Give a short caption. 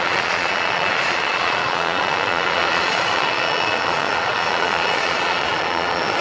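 Embraer ERJ-145's twin rear-mounted Rolls-Royce AE 3007 turbofans at taxi power as the jet taxis close by: a loud, steady jet rush with several high, steady whining tones over it.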